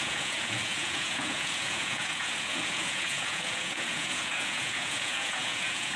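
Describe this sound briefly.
Hailstones and rain pelting hard stone paving: a dense, steady patter with many sharp clicks from single stones striking.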